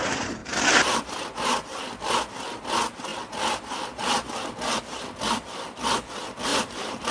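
Freshly sharpened and set old two-man crosscut saw cutting through a log, worked by one person in quick, even rasping strokes, about one and a half strokes a second.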